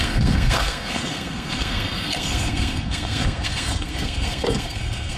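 Steady wind and water noise around a small fishing boat, with a couple of dull low thumps in the first second and a few sharp clicks and knocks from handling the rod and boat.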